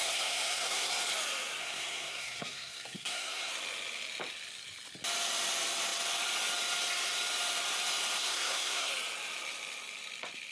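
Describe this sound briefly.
Handheld electric power tool working wood, switched on again and again.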